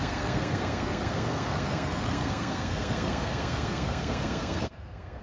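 Water released through Jackson Lake Dam's outlet gates rushing and churning white into the Snake River below, a loud, steady roar of whitewater. About four and a half seconds in it cuts off suddenly to a much quieter hiss.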